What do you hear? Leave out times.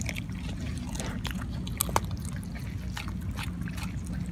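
Puppies eating boiled rice and chicken from a steel bowl, with irregular wet smacking and clicking of chewing and lapping. A low steady rumble runs underneath.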